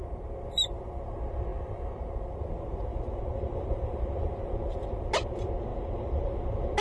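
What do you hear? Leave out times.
Steady low rumble and hiss of wind and distant background noise on an outdoor webcam microphone, with about ten sharp clicks or taps at irregular intervals.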